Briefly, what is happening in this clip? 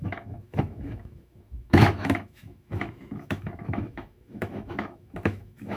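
Hollow plastic clunks, clicks and rattles from a Bissell SpotClean Pro's clear plastic tank and its pivoting carry handle being handled and moved about, in irregular clusters.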